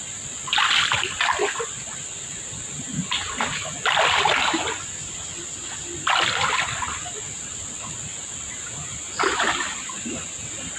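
Legs wading through knee-deep river water, splashing in four short bursts a few seconds apart.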